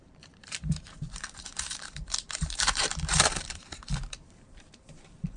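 Foil wrapper of a 2021 Panini Mosaic baseball hobby pack being torn open and crinkled. It is a run of crackling rips starting about half a second in and loudest about three seconds in, with a few soft handling knocks, dying down to light rustles near the end.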